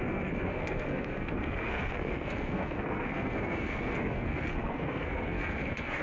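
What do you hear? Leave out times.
Strong wind buffeting the microphone over the rush of choppy water against the hull of a small sailboat, a Chrysler 22, under way. Loud and steady.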